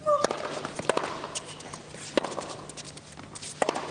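Sparse, irregular sharp knocks and claps in a tennis arena between points, with a short high call about a quarter second in.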